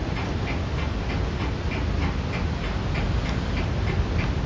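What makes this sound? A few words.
ticking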